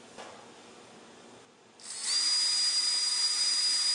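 Cordless drill spinning up about two seconds in and then running at a steady high whine, used on a small 3D-printed shaft coupler part. Before it, faint handling taps on the workbench.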